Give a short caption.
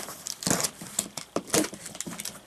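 Cardboard shipping box being opened by hand: flaps and contents scraping and knocking.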